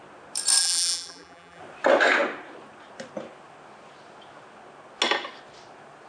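Coffee brewing gear being handled on a counter: a brief rushing noise about half a second in, then a sharp knock of glassware set down, a couple of small clicks, and a clink near the end as a glass Hario V60 dripper is fitted into its olive-wood holder.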